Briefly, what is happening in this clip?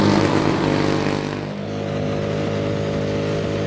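212cc single-cylinder go-kart engine running hard at high, fairly steady revs.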